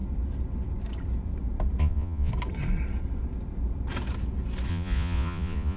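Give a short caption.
Chewing and crunching on a crispy fried chicken sandwich, with small clicks and rustles, over a steady low rumble inside a car.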